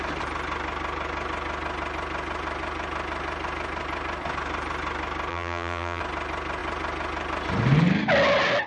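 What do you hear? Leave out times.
An engine running steadily at a constant speed, like a small diesel-type engine idling.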